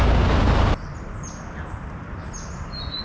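Birds chirping in the trees: scattered short high chirps, with a longer whistled note near the middle. For about the first second, a loud rushing noise that cuts off suddenly.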